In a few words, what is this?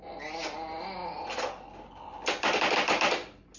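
spoons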